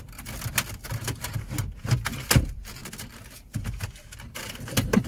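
Two kitchen knife blades slid down the sides of a car CD player, clicking and scraping against the unit and the plastic dash as it is worked loose without removal keys: a run of irregular light clicks, the sharpest about two seconds in.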